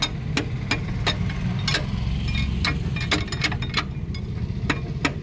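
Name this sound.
metal tools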